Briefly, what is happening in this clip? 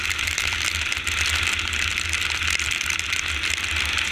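Steady rushing noise of wind and rain, with tyres on wet asphalt, heard from a motorcycle riding in the rain, and a low rumble underneath.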